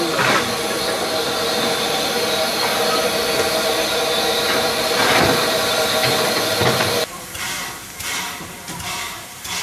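Steam locomotive hissing steadily, with a few sharp knocks. The hiss cuts off abruptly about seven seconds in, leaving quieter station background.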